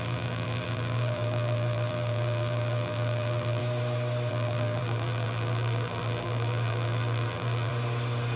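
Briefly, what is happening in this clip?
Metal lathe running steadily with a strong motor hum while it turns down a steel workpiece.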